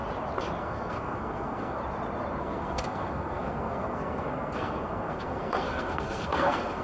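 Steady outdoor background hiss, then near the end a few sharp pops of a tennis ball struck by rackets and bouncing on the court as a serve is returned.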